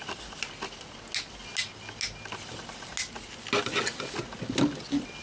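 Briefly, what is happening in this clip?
Plastic clicks and knocks from a large Transformers action figure being handled, its parts and joints clicking as it is repositioned to stand. There are a dozen or so separate clicks.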